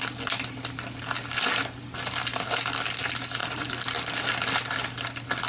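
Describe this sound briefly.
A plastic mailer bag being torn open and crinkled by hand: faint crackling and tearing.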